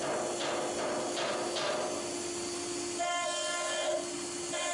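Spindle of a vertical stone CNC router cutting marble: a steady hum with hissy surges as the bit works the stone, then a shrill whine with several overtones that sets in about three seconds in, drops out briefly and comes back near the end.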